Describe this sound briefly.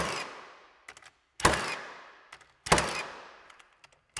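Milwaukee M18 cordless framing nailer firing 3-inch smooth-shank nails into dense oak.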